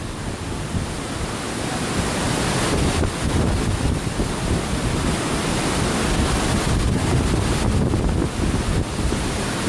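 Heavy typhoon rain pouring down in a steady hiss, with wind gusting against the microphone in an uneven low rumble.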